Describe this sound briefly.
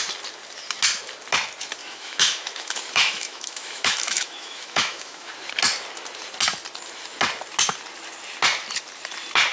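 A blade chopping into wood as tree branches are cut.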